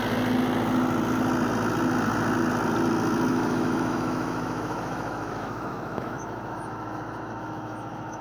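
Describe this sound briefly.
1983 Fiat 640 tractor's four-cylinder diesel engine running steadily under load while pulling a spring-tine cultivator through the soil.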